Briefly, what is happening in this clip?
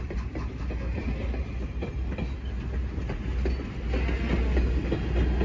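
Norfolk and Western 611, a J-class 4-8-4 steam locomotive, sounding its whistle for a grade crossing, several notes together.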